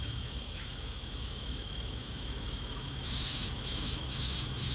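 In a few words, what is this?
spray paint can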